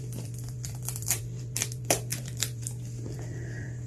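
Plastic seal wrap being picked at and torn off a G Fuel powder tub: irregular crinkling and sharp crackles, the loudest a little after one and two seconds in.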